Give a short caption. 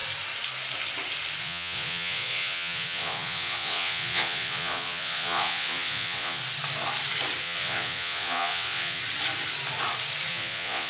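Chicken pieces sizzling in mustard oil and spice masala in a kadai while being stirred with a wooden spatula.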